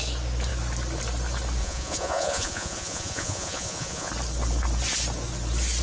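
A metal ladle stirring a pan of vegetable soup, with a few short scrapes and splashes over a steady low rumble.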